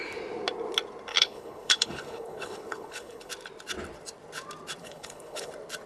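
Steel leg bolt and washer being turned by hand into the lower-unit mounting flange of a Yamaha outboard: scattered light metallic clicks and faint scraping as the threads start, with a couple of sharper clicks about a second in.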